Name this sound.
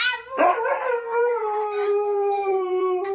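dog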